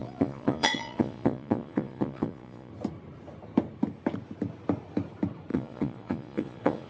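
Hammer blows in a quick, steady rhythm of about four a second, each a sharp knock. The blow about half a second in rings out with a clear metallic tone.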